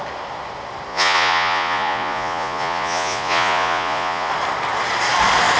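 Hockey skate blades scraping the ice: a sudden sharp scrape about a second in, then a steady hiss of blades on ice, with another scrape later and a low thud near the end.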